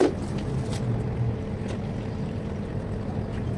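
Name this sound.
pressure washer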